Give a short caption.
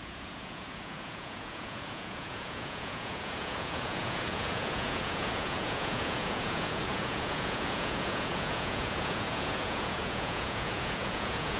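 Steady rushing roar of river rapids and falls in a rocky gorge below.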